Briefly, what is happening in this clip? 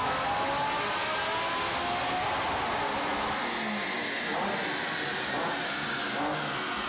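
BMW 1M's single-turbo N54 inline-six pulling hard.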